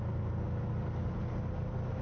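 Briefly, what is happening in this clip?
Turbocharged 2019 Subaru STI EJ257 flat-four heard from inside the cabin, pulling on boost for the first time during engine break-in. The engine note climbs steadily with a rising turbo whistle.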